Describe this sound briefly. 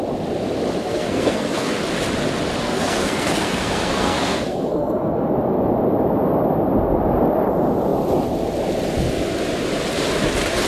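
Whitewater rapids of the Arkansas River rushing and splashing around a kayak, heard close up from the boat: a steady low rush.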